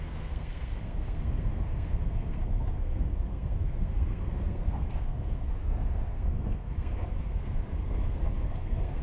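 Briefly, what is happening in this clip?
Jeep driving slowly on a dirt and gravel trail, heard as a steady low rumble of wind buffeting the microphone over the engine and tyres on gravel.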